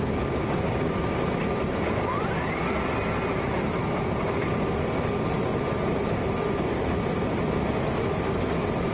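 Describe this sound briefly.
Steady in-flight cabin noise of a Bombardier CRJ900 on final approach.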